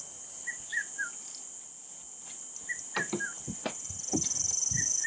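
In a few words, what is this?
insects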